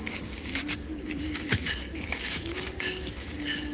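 Gloved hands handling a loosened, dirt-covered rock, with soft crackles and scrapes of crumbling soil and one sharper click a little before two seconds in. A faint wavering hum runs underneath.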